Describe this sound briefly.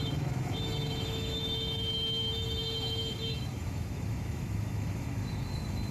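Street traffic on a wet road: motorbikes and a car pass, their engine and tyre noise swelling and fading.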